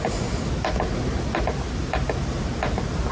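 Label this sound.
remote control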